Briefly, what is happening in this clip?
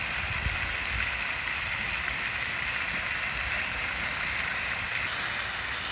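Pond fountains spraying.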